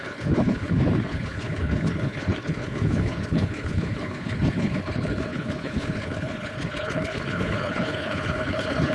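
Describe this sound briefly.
Engine of a two-wheel walking tractor pulling a loaded trailer, running steadily.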